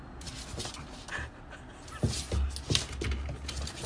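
A French bulldog breathing noisily in short, irregular puffs.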